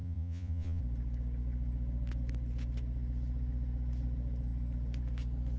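Jaguar XKR X150's 4.2-litre supercharged V8 idling steadily through its quad exhausts on a cold-start fast idle. A squeaky fan belt is chirping, which the owner puts down to the car having sat for a couple of weeks.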